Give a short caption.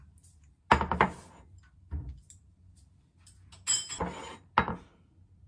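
Kitchen handling sounds over a low steady hum: dishes and a pot knocking and clattering on the counter.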